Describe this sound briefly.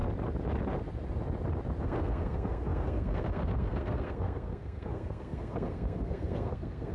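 Wind buffeting the microphone on a ferry's open car deck: a loud, low rumbling rush that swells and eases in gusts.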